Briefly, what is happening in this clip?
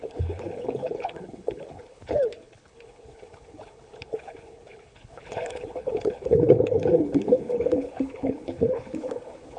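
Muffled underwater water noise picked up by a submerged camera.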